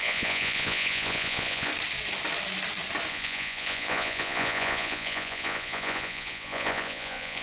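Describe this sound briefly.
Sliced onions and chopped green chillies sizzling in hot mustard oil in an aluminium kadhai, with a perforated metal spatula scraping and clinking against the pan as they are stirred.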